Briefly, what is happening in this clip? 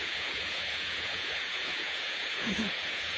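Steady, faint hiss of room tone and microphone noise.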